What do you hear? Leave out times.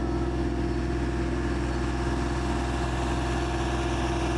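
Construction machinery engine running steadily at a constant speed, an even drone that holds the same pitch.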